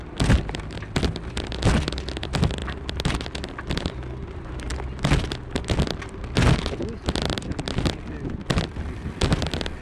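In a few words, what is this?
bicycle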